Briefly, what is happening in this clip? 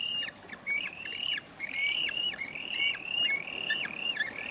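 A series of different animal calls.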